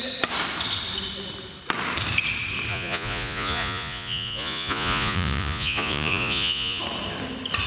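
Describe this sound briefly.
Badminton rallies on several courts in a gym: repeated sharp racket hits on shuttlecocks, short shoe squeaks on the wooden floor, and players' voices.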